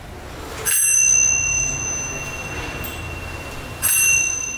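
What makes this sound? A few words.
hand cymbals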